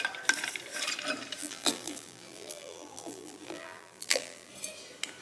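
Small clicks and knocks from handling the plastic flip-top straw lid of a child's stainless steel water bottle, with a couple of sharper snaps about two seconds and four seconds in.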